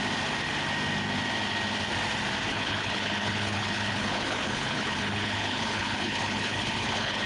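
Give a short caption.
Tracked combine harvester's diesel engine running steadily as the machine creeps down loading ramps, with a steady whine over the drone.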